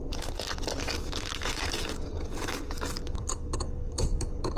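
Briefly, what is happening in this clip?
Hand work on Voron Trident 3D printer kit parts: scattered light clicks and clinks of small hardware being handled, with brief noisy rubbing and scraping passages.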